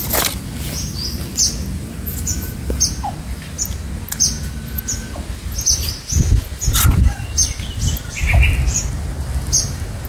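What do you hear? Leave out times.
A small bird repeating a short, high chirp over and over at a steady pace, over a low outdoor rumble.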